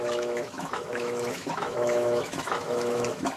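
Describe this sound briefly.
Electrolux Premium Care 13 kg (LWI13) washing machine agitating a wash load.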